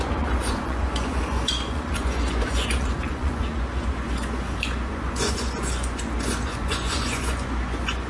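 Eating sounds: wooden chopsticks clicking against a plate of meat in broth, with chewing and many short sharp clicks (one louder about one and a half seconds in) over a steady low hum.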